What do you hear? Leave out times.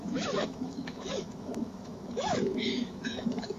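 Adidas sports duffel bag being worked open by hand: its zipper tugged and the fabric rustling and scraping in short, scattered sounds.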